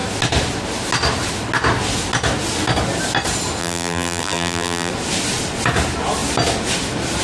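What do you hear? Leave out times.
Raw goat meat being handled and cut, with a rough rubbing and scraping.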